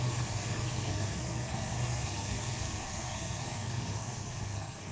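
Milk poured in a steady stream from a steel jug into a hot kadhai of butter-and-flour roux for white sauce, giving a steady rushing noise that eases off toward the end.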